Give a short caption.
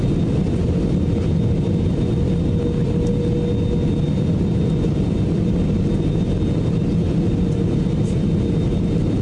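Steady cabin noise of a jet airliner in flight: a loud, even rush of engines and airflow with a constant hum running through it.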